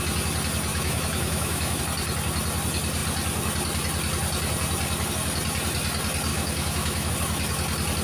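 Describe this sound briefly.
Engine of a small portable sawmill running steadily at a constant speed.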